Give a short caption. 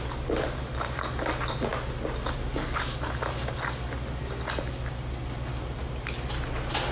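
Close-up eating sounds.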